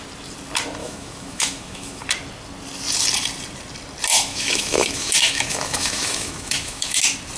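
The action of an Umarex Duke Colt single-action CO2 revolver clicking as it is worked by hand, its loading gate open: four evenly spaced clicks about three-quarters of a second apart, then a soft rustle of gloved hands and a further, irregular run of clicks.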